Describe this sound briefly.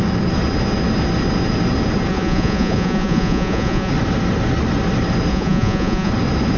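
Helicopter running steadily: constant loud rotor and engine noise with a steady high whine on top, unchanging throughout.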